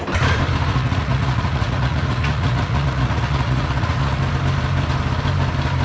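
Ski-Doo 670 snowmobile's two-stroke engine idling steadily, coming in abruptly a moment in.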